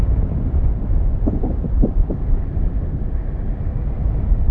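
Motorcycle riding along at speed: a steady low engine rumble under rushing wind noise on the microphone.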